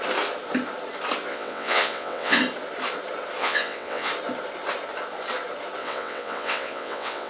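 Cutlery and fingers knocking against a ceramic bowl of celery sticks and tomato, a few light clinks with the loudest about two and a half seconds in, over faint regular ticks about every half second.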